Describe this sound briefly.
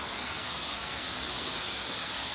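Muddy floodwater pouring over a low ledge and rushing on as a fast current: a steady, loud rush of water.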